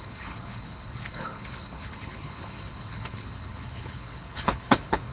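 A cricket's steady high trill that stops about four seconds in, then seven quick knocks on a front storm door near the end.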